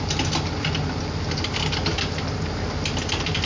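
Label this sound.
computer keyboard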